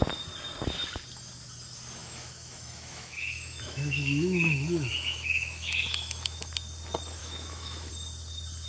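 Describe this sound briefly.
Steady, high-pitched chorus of night insects such as crickets and katydids in rainforest.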